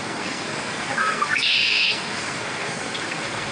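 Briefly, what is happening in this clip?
Red-winged blackbirds singing.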